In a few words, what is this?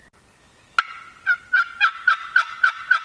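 turkey call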